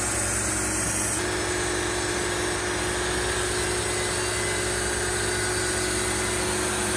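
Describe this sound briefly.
Wood-Mizer LT70 portable band sawmill running steadily as it saws a log, engine and blade together.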